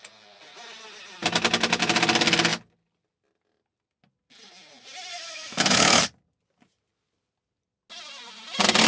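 DeWalt Atomic cordless impact driver driving screws three times. Each time the motor spins up with a rising whine, then breaks into a rapid hammering rattle as the impact mechanism engages on the tightening screw.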